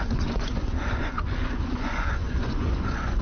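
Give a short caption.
Mountain bike descending a rough enduro trail over roots and rocks: a steady rushing of riding noise, with the bike clattering and knocking in quick, irregular hits.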